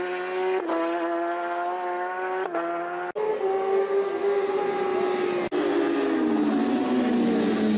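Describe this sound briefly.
Racing sport motorcycles' engines at high revs, pitch climbing through the gears and dropping as the bikes brake and pass, in a string of separate passes cut one after another.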